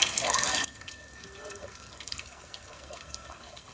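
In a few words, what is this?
water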